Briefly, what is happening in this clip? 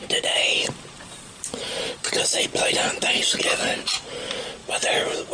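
A man whispering close to the microphone.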